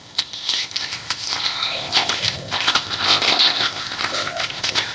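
Crinkling of a paper bag as a hand rummages inside it, loudest about three seconds in.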